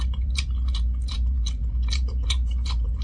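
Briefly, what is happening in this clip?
Close-miked chewing of a mouthful of spicy Korean rice cakes (tteokbokki).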